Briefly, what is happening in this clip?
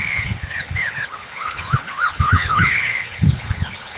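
Birds chirping and calling, many short calls scattered throughout.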